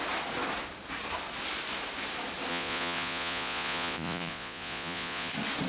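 Plastic packaging and packing sheet rustling and crinkling as a motorcycle fairing is unwrapped and lifted out of a cardboard box, with one thump about four seconds in.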